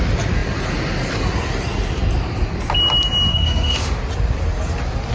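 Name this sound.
liftgate beep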